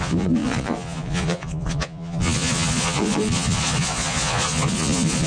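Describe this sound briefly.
Brush bristles scrubbing a soapy stainless-steel sink basin.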